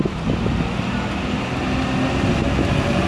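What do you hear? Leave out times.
Diesel bus and coach engines running close by.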